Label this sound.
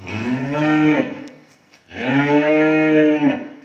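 cattle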